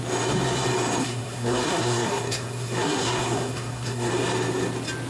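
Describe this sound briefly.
Glass jam jar being twisted on a tabletop, its base scraping the surface in about four strokes, over a steady low hum.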